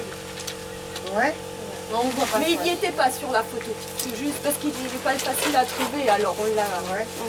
Nocé, France - Visite du Manoir de Courboyer
Enregistrement de la visite guidée du Manoir de Courboyer, Zoom H6, micros Neumann